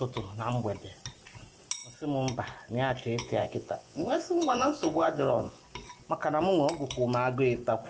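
A metal spoon stirring thick bean batter in a ceramic bowl, with a few sharp clinks of spoon on bowl. Over it a person sings with a wavering pitch, louder than the stirring.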